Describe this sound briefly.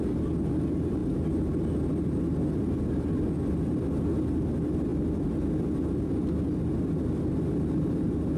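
Steady, low cabin noise of a Boeing 737-700 in flight, heard inside the cabin over the wing: its CFM56-7B engines running and air rushing past the fuselage in one even drone.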